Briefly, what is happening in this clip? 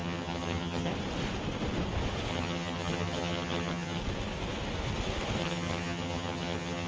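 Heavy rain and strong wind, with the wind buffeting the microphone: a steady, loud rush of noise.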